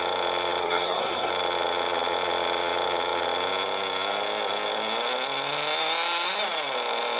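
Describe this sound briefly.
Veco .21 two-stroke glow engine of a vintage Kyosho Baja Body nitro RC buggy running steadily at idle.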